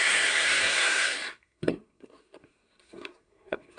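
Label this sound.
cordless screwdriver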